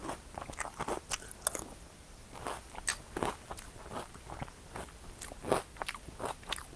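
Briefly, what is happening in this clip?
Close-up eating sounds: a mouth crunching and chewing spoonfuls of Cinnamon Toast Crunch cereal in milk, with many irregular sharp crunches.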